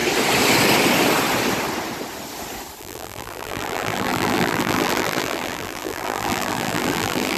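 Small Mediterranean waves washing in and breaking in foam on a sandy shore. The surf swells and eases twice, about four seconds apart. Wind rumbles on the microphone underneath.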